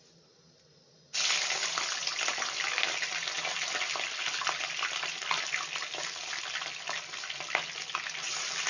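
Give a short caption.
Chicken pieces frying in hot oil in a kadhai.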